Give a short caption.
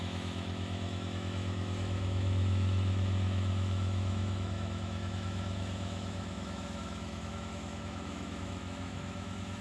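Small petrol-engined compactor running and vibrating steadily as it tamps loose fill, with a fast, even pulsing.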